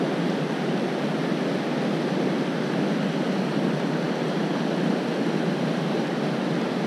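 River water rushing steadily over rocky rapids and riffles: an even, unbroken rush.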